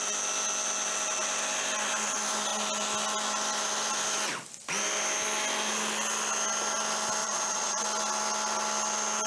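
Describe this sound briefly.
Electric hand blender running on its chopper-bowl attachment, puréeing a thick chickpea and date chocolate paste: a steady motor whine at constant pitch.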